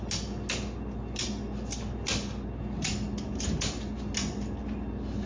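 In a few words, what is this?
stern drive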